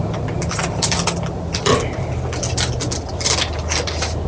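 Foil trading-card booster pack being snipped open with scissors and handled: faint, scattered crinkles and clicks, with one sharper click about two seconds in.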